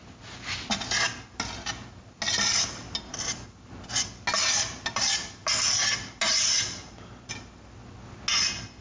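Metal spoon scraping fine dry soil out of a stainless steel sieve pan into a porcelain dish, in short, irregular scrapes, with one sharper tap near the end.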